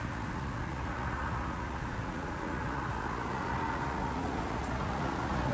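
Engine oil pouring from a quart bottle through a funnel into an outboard motor's oil filler: a steady pour.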